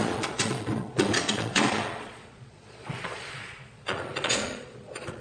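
Metal lathe parts being handled and adjusted with the spindle stopped: a run of metal clicks and clunks, with a short scraping slide a little past the middle.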